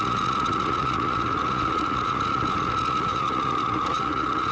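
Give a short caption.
A vehicle's engine running steadily while driving, with a constant whine over a low hum.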